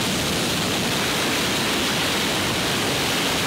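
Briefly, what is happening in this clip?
Freefall wind rushing over the camera microphone in a tandem skydive: a loud, steady, even roar of buffeting air.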